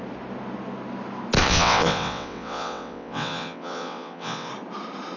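A single pistol shot about a second in, with a short ringing tail, followed by a man's repeated gasping breaths, about two a second.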